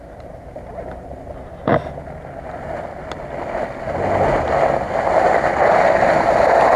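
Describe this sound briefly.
Volkswagen Touareg SUV driving past through a wet, muddy track.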